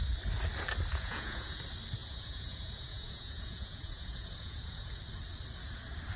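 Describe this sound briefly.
Steady, high-pitched chorus of summer insects.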